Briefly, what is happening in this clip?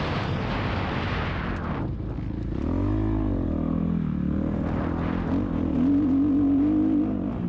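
Kawasaki KX250F four-stroke single-cylinder dirt bike engine being ridden hard, its pitch rising and falling again and again as the throttle is opened and rolled off.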